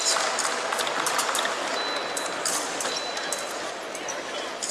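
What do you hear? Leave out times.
Épée bout in a large hall: fencers' feet stamping on the metal piste and sharp clicks of blade contact.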